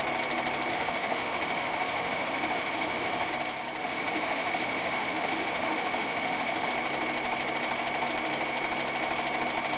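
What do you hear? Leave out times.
Frister + Rossmann 1080 electric sewing machine running at a steady speed, stitching zigzag and decorative stitches through fabric, with a steady high whine.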